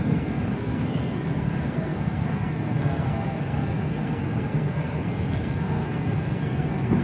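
Steady low rumble of trains at a railway station platform, with a brief high rising chirp just before the end.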